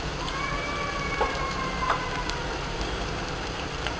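Onions and spice powders frying in oil in a pressure cooker, a steady low sizzle with a couple of light clicks. Through the middle runs a long, faint, slightly falling whistle-like tone from another source.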